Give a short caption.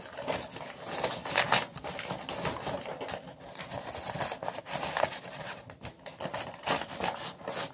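A sheet of junk mail rustling and crinkling as it is waggled under a door while a cat paws and bites at it, in irregular scratchy bursts.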